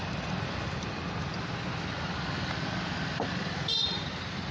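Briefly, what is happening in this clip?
Steady street traffic noise.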